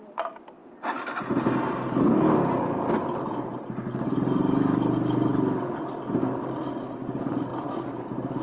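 A few clicks, then a motorcycle engine starts about a second in and runs, growing louder and quieter as it is ridden off after refuelling.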